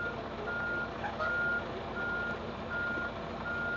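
Semi truck's backup alarm beeping while the truck reverses: one steady pitch in even beeps, a little more than one a second, over the low running of the truck's engine.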